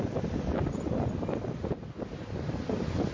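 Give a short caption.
Inside a moving vehicle: a steady engine and road rumble, dense with knocks and rattles as it travels over a rough road.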